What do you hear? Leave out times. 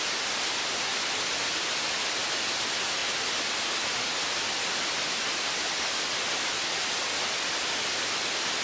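Whatcom Falls pouring over its rock ledge: a loud, steady rush of falling water that never changes.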